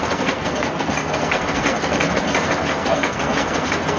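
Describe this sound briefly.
Atlas steam engine and its belt-driven shafting running steadily, a loud continuous mechanical din with rapid, even clicking.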